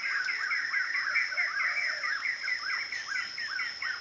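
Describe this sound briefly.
Animal calls.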